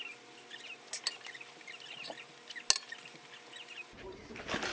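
Close-up eating sounds of a salad wrap: small mouth clicks and crunches, with a sharp click about three seconds in, then a louder crackling rustle starting near the end.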